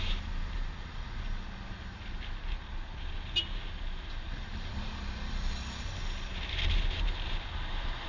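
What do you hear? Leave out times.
Suzuki V-Strom 650 XT motorcycle under way in traffic: wind rushing over the helmet-mounted microphone over the low rumble of its V-twin engine.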